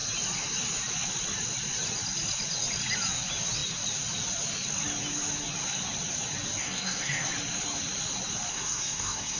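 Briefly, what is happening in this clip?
Steady, high-pitched chorus of insects.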